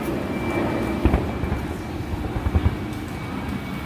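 Distant fireworks display: a steady low rumble of overlapping booms, with a sharper thump about a second in and a quick run of several more near the middle.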